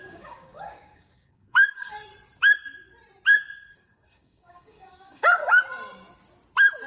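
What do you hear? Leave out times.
A dog barking repeatedly in short, sharp, high-pitched barks, singly and in pairs.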